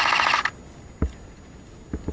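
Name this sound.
airsoft gun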